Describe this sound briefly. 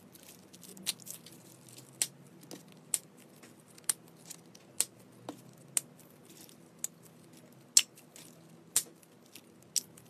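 Small plastic bags of clear blue slime being squeezed and handled.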